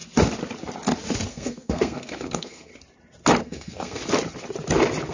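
A cardboard box and its packing being handled and unpacked: irregular rustles and knocks, with a short lull about two and a half seconds in.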